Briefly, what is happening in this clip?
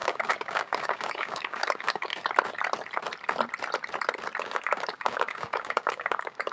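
Crowd applauding steadily.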